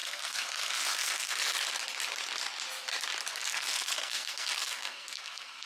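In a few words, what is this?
plastic packaging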